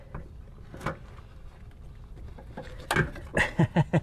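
Old rear shock absorber being wrestled loose from a car's suspension by hand: scattered knocks and clunks of the shock and metal parts, with a quick run of four or five short sharp sounds near the end.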